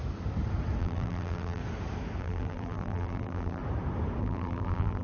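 Steady engine rumble of a jet airliner approaching to land, with wind gusts hitting the microphone near the end.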